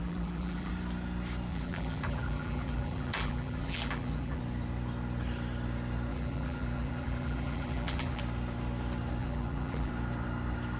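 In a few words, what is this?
aquarium pump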